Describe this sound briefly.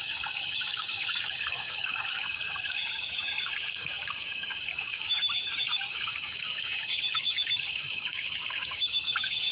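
Night-time outdoor chorus of insects: a steady high-pitched trilling throughout.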